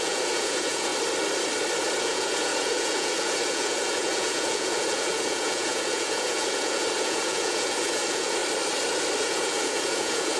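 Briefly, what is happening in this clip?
Homemade turbocharger jet engine running steadily and loud: a dense rushing roar with a high turbine whine on top.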